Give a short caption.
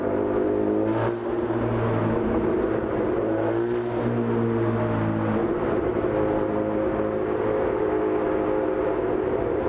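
Honda CB1000 motorcycle's inline-four engine running steadily while being ridden, its pitch shifting up and down a few times as the revs change.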